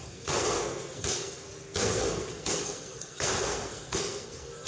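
Punches and kicks landing on heavy punching bags and pads, a steady series of sharp thuds about one every 0.7 seconds, each echoing in the large gym hall.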